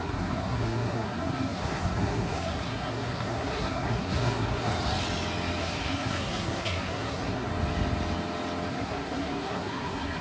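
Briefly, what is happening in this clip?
Electric radio-controlled cars running, their motors whining up and down in pitch over a steady background hum.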